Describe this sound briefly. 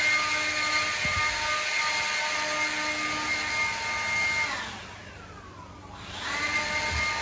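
A DeWalt leaf blower running steadily, blowing fine dust off a bare floor.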